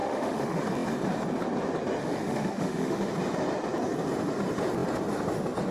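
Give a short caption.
Locomotive-hauled passenger train passing close over a level crossing, its wheels and coaches making a loud rushing clatter on the rails.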